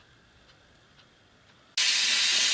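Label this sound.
gas torch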